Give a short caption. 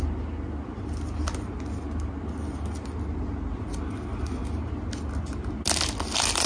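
Hands handling a small cardboard retail box and its packaging.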